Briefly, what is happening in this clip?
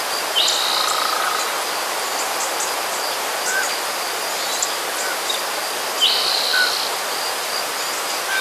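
Outdoor spring ambience.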